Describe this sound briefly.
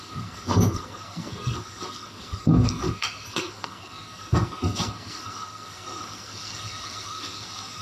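Small bottles and household items being picked up and set down: scattered knocks and clatters.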